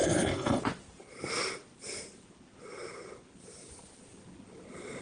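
A man breathing hard and making rough, breathy vocal noises right at the phone microphone: one loud noise in the first second, then about five shorter breaths that grow fainter.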